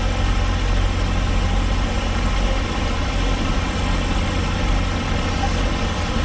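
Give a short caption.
Semi-truck diesel engine idling steadily, a constant low drone with no revving, heard from a truck cab.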